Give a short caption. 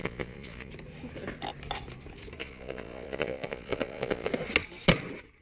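Skateboard wheels rolling on concrete.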